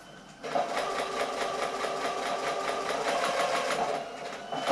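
Electric domestic sewing machine stitching a seam at speed, starting up about half a second in and running steadily with rapid, even needle strokes.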